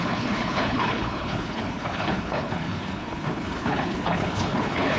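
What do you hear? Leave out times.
Cat tracked excavator's diesel engine running steadily as it digs.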